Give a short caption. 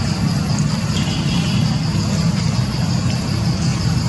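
Steady insect chorus, a continuous high, finely pulsing buzz, over a low steady rumble, with a few faint clicks.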